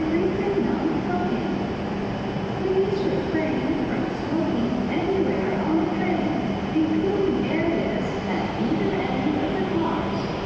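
E7 series Shinkansen train standing at a station platform with its onboard equipment running: a steady low hum with a constant low tone, under indistinct background voices.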